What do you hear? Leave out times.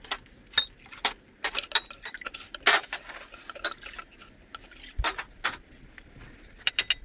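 Irregular clinks and light knocks of kitchen utensils.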